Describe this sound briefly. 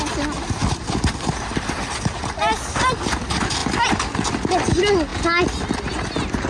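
Youth football on a dirt pitch: running footsteps crunching on the gravelly surface, sharp knocks of the ball being kicked, and short high-pitched calls and shouts from the children.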